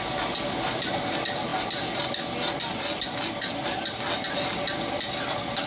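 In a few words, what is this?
wok stirring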